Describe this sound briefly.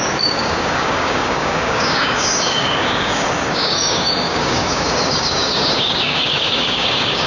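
Songbirds chirping on and off.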